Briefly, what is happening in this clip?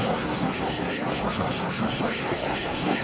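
Small handheld gas torch running with a steady hiss as it is played over wet acrylic paint to raise cells.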